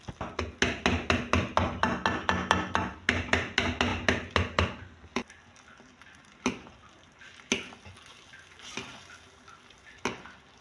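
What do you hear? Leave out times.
Soup stirred briskly in a pan.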